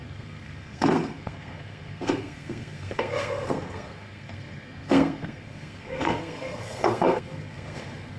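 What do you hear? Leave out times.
Scattered clinks and knocks of kitchen pans and steel plates being handled while flatbreads are turned on a tawa: about half a dozen sharp knocks between quieter stretches.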